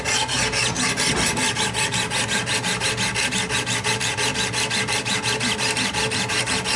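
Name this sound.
sharpening stone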